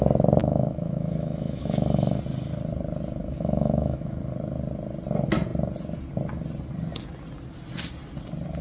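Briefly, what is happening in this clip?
Maine Coon cat purring close to the microphone.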